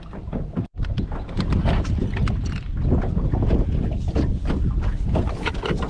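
Wind buffeting the microphone on a small boat on open water, with scattered knocks and handling noise. The sound cuts out for an instant about half a second in.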